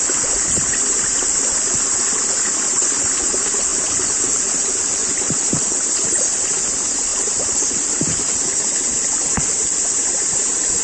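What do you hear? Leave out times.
A small shallow woodland stream trickling over stones, under a steady high-pitched drone of insects that carries through the whole time.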